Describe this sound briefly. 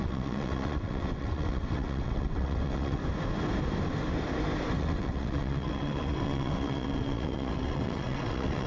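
Riding on a sport motorcycle: heavy wind rush on the camera microphone over the engine's hum, whose pitch rises and falls with the throttle.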